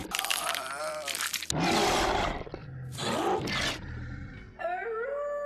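Monster-like wolf roars and growls in several loud rough bursts, then, about four and a half seconds in, a wolf howl that rises and holds one long steady note.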